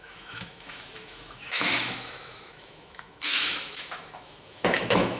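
Three sharp knocks or snaps from a hand tool working on a small wooden stand, about one and a half seconds in, near the middle and a quick double one a second later, each dying away over about half a second.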